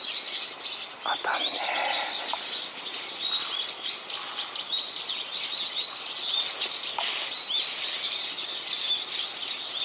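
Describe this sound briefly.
Small birds chirping and calling continuously, many short high chirps overlapping one another.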